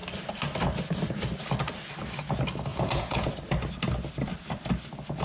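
Hands handling small fasteners at a plastic car grille: many quick, irregular clicks and light rattles of screws and clips against hard plastic, over a low handling rumble.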